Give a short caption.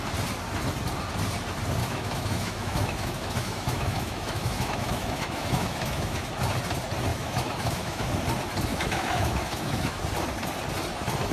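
Automatic aerosol can filling line running: a steady machine noise with a dense, continuous clicking and clattering of metal spray cans moving along the chain conveyor.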